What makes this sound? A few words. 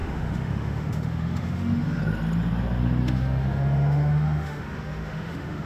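car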